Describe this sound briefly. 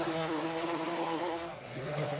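Quadcopter drone's propellers buzzing steadily.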